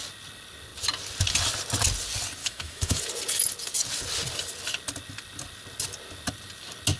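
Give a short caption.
Handling noise from taking apart an Acer laptop: scattered clicks, taps and light rattles of its plastic and metal parts as a cable connector is unplugged and the motherboard is lifted out of the case.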